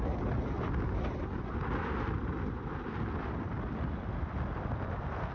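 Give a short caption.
Wind buffeting the microphone of a camera on a moving motorcycle: a steady, loud, low rumble of rushing air, with the bike's running noise mixed in.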